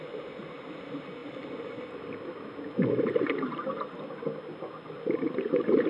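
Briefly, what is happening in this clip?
A scuba diver's exhaled bubbles rushing out of the regulator, heard underwater.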